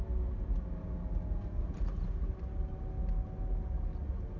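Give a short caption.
Inside the cabin of a Van Hool TX16 Alicron coach on a Scania K360EB4 chassis under way. The engine and road make a steady low rumble, and several whining tones drift slowly up and down in pitch, with a few light rattles.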